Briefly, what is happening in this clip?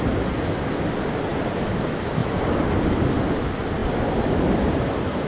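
Thunderstorm ambience.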